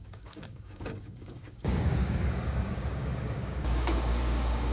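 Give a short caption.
Air conditioning system running.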